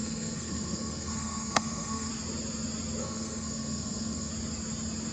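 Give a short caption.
Steady high-pitched insect chorus with a low steady hum underneath.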